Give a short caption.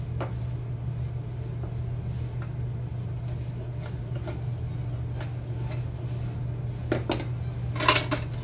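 Light clinks and knocks of hand tools being handled.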